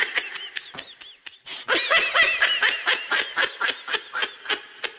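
High-pitched giggling laughter, a rapid string of short 'ha' pulses about five a second. It comes in a brief burst at the start, then a longer run after a short pause of about a second.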